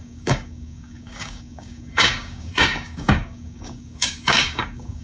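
Tarot card decks being handled and set down on a glass-topped table: about six sharp taps and knocks, irregularly spaced, with the loudest clustered in the middle and latter part.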